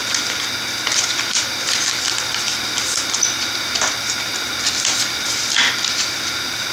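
Clear plastic card sleeve and holder being handled as a trading card is slid in: light plastic crinkles with scattered small clicks and taps, the sharpest about five and a half seconds in.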